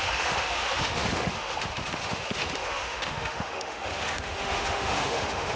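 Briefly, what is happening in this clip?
Water rushing and a rider sliding down an enclosed plastic tube water slide: a steady, loud rushing noise with a deep rumble and occasional thumps as the body hits the tube walls.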